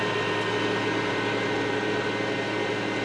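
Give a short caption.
International Harvester 3788 2+2 tractor's turbocharged DT-466 six-cylinder diesel running steadily under load while pulling a chisel plow, heard from inside the cab as an even drone.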